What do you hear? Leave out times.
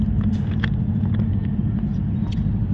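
An engine running steadily, a low even hum, with a few faint clicks over it.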